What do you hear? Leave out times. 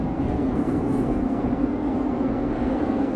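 Madrid Metro train running through a tunnel, heard from inside the carriage: a loud, steady rumble and drone of wheels and running gear.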